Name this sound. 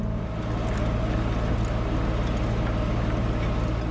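sawmill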